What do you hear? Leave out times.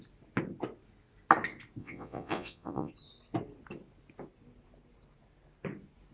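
Chess pieces set down on boards and chess clock buttons tapped in fast blitz play.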